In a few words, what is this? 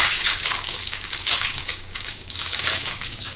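card pack wrapper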